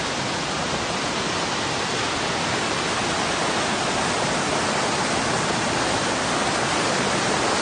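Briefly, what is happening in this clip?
Muddy floodwater rushing through a street in a steady, continuous noise like a torrent, growing gradually louder.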